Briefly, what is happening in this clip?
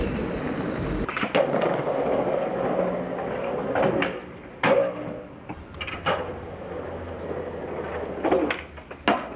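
Skateboard wheels rolling steadily over rough pavement, with several sharp clacks of the board hitting the ground.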